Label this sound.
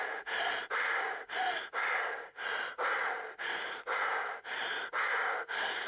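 breathing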